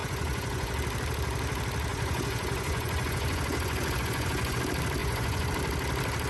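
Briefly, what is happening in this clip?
Honda Winner 150's single-cylinder engine idling steadily, with a faint clack now and then. The clacking is an abnormal noise from an engine that has run about 100,000 km.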